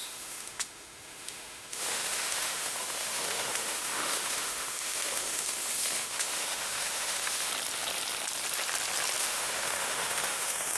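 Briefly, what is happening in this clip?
Rain falling steadily on a surface, with scattered sharp drop ticks.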